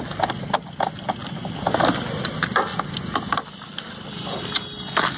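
Irregular sharp clicks and light knocks of a screwdriver and hard plastic as the screws of a Honda Shine's air filter box cover are undone by hand, with the engine off.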